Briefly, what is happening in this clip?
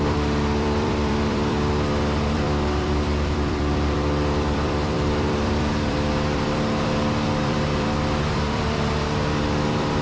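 Single-engine light aircraft's piston engine and propeller running at a steady pitch in flight, heard from inside the cockpit.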